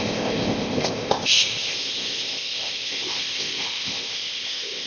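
Hot oil sizzling steadily in a kadai as battered, marinated chicken strips deep-fry, with a brief louder burst about one and a half seconds in.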